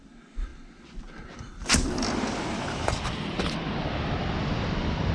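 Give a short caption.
A few soft footsteps.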